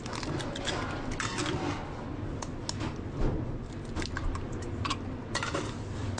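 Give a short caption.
Eggs being cracked on the rim of a stainless-steel bowl, with repeated sharp taps and clinks of shell on metal over a steady kitchen hum.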